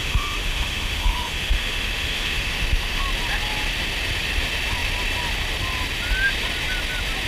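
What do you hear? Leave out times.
Beach ambience: a steady high hiss with scattered faint short chirps, and a few low thumps of wind on the microphone.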